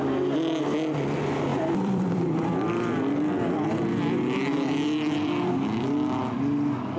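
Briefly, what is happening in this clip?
Several folkrace cars racing on a loose gravel track, their engines revving up and down in pitch as they accelerate and lift through the corners, with tyre noise on the loose surface. The sound breaks off abruptly a few times.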